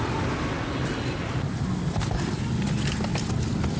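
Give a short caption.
Steady outdoor street-traffic noise.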